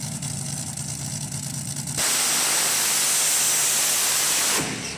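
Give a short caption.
Nitro-burning drag car's engine running at the starting line with a steady low beat.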